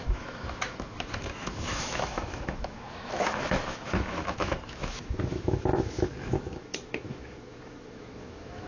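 Handling noises from a Toshiba laptop: clicks, knocks and rustles as the charger plug goes in and the lid is opened, the loudest knocks about three and a half seconds in. Near the end a faint whine rises and levels off as the laptop starts up.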